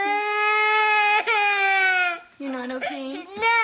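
A toddler girl crying: one long, high-pitched held cry lasting about two and a half seconds, then, after a short breath, shorter broken sobbing cries near the end.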